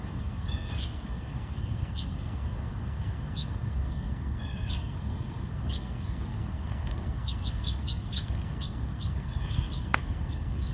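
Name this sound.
birds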